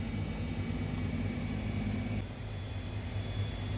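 Steady machinery drone of running air-conditioning outdoor units, a low hum with faint high whines over it; part of the hum drops away about two and a half seconds in.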